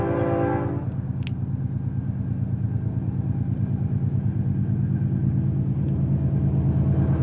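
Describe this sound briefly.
Approaching BNSF double-stack intermodal train with GE diesel locomotives running under a steady engine drone.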